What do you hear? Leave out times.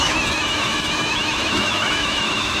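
Milwaukee M18 FPD2 cordless drill boring a large Forstner bit into 2-inch-thick Sitka spruce.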